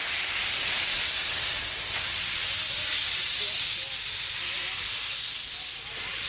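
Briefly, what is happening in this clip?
Steam locomotive C56 160 (JNR Class C56) venting steam: a loud, continuous hiss that starts suddenly and carries on with slight swells.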